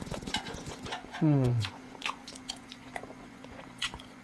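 A man chewing food, with scattered light clicks of chopsticks and dishes. About one and a half seconds in he gives one short voiced sound that falls in pitch.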